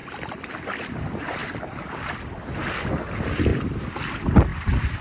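Footsteps wading and splashing through shallow floodwater, about one stride every two-thirds of a second, with wind buffeting the microphone. A heavier, low splash comes about four seconds in.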